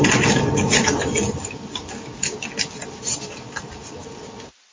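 Thin cardstock crackling and rustling as die-cut leaf sprigs are pressed out of their sheet by hand, with scattered sharp clicks that grow sparser and fainter after about a second and a half. Near the end the sound cuts off abruptly into dead silence.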